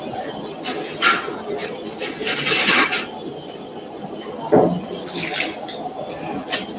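Scattered light clinks of steel surgical instruments, with a longer crinkling rustle of handled packaging between about two and three seconds in.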